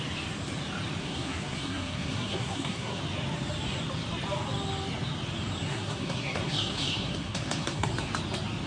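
Chickens clucking faintly over a steady background hiss, with two short curving calls about two-thirds of the way in and a few light clicks near the end.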